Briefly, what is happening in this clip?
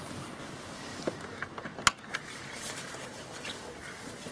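Hands fitting cables and the plastic dash panel of a Honda CBF125 motorcycle: scattered light clicks and taps of plastic and cable.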